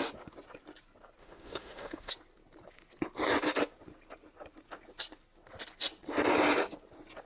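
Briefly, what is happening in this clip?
Close-up eating sounds.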